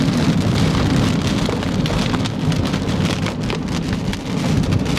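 Heavy rain pelting a moving car's windshield and roof, heard from inside the cabin: a dense patter of drops over the low steady rumble of the car on the wet road.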